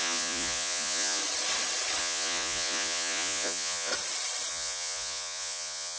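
Spice paste sizzling as it fries in hot oil in a steel kadhai, stirred with a steel ladle. The steady sizzle eases a little near the end as the stirring stops.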